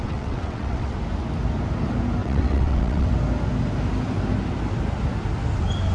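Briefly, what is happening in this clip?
Steady city road traffic: a continuous wash of passing vehicles.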